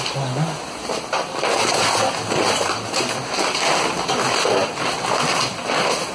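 Irregular rustling and crinkling of aluminium-foil-faced glass wool insulation as it is handled and pressed into metal stud wall framing, several rustles a second.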